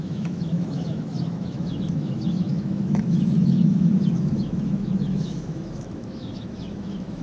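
Birds chirping over a steady low rumble that swells about halfway through and then eases off, with a few faint clicks.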